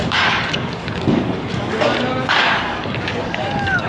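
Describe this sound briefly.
Spectators talking in the background.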